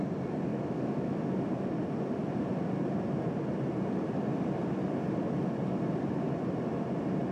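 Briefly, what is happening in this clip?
Steady cabin noise inside an Embraer ERJ 145 regional jet descending on approach: a constant rush of airflow mixed with the hum of its rear-mounted turbofan engines. Faint whining engine tones sit above the rush and shift slightly in pitch.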